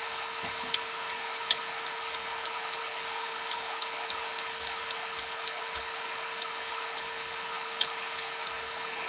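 Small plastic clicks, roughly one or two a second, as the dip switches on an infrared beam sensor unit are flicked by hand, over a steady electrical tone.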